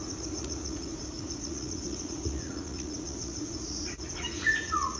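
Steady insect chirring, crickets by its sound, with an even rapid pulse over a constant low hum. Near the end come a few short whistle-like tones that slide downward.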